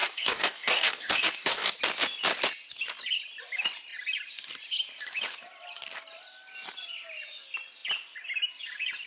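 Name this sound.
birds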